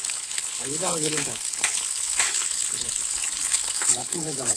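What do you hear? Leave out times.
Oil sizzling steadily as a masala-coated whole fish shallow-fries on a dosa griddle, the fish roasting well.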